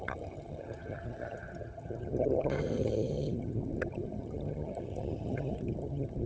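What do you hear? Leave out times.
Scuba regulator exhalation bubbles underwater, heard through a camera's waterproof housing.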